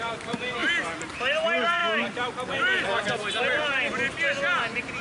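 Rugby players' voices shouting indistinct calls across an open playing field during a stoppage.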